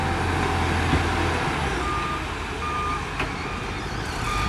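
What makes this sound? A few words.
bulldozer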